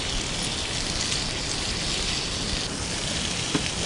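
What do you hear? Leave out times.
Bass frying in oil in a small pan.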